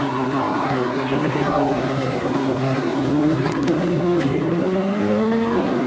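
20-foot Hydrodyne ski boat's engine running under way. From about halfway through, its pitch rises steadily as the boat speeds up.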